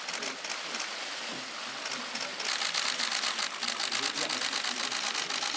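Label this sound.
camera shutter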